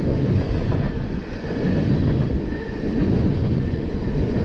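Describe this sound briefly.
A freight train of empty tank cars rolling past.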